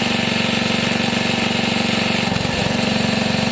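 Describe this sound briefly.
Small engine on a homemade hydraulic log splitter running steadily.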